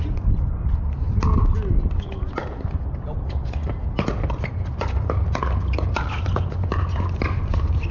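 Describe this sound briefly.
Pickleball paddles striking the hard plastic ball: sharp pops scattered throughout, sometimes several in quick succession. Indistinct voices run underneath.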